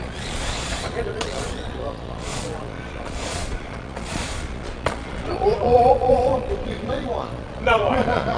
neoscenes: birds and construction workers
Bundoora VIC, Australia